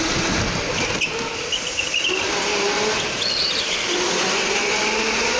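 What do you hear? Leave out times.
Go-kart engines running in a race, their pitch rising and falling over and over as they speed up and ease off, several engines overlapping at times.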